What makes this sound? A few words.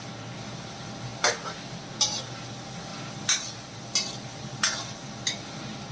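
frying food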